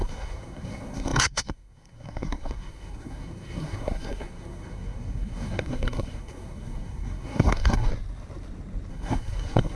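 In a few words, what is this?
wind noise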